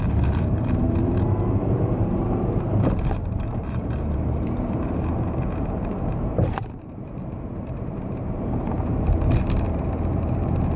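A car driving, engine and road noise heard from inside the cabin, with a few sharp clicks. The noise drops suddenly about six and a half seconds in, then slowly builds again.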